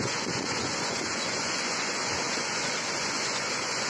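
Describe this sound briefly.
A muddy river in flood, its fast, turbulent water rushing past the bank in a steady wash of noise.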